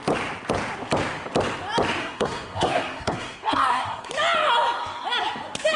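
A steady rhythm of heavy thuds, a little over two a second, in a large hall. Near the end a woman's raised voice comes in over it.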